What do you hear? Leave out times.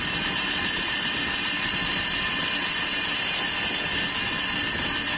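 Engine-driven pipe-cutting saw running steadily as its blade cuts through a reinforced concrete (RCC) pipe.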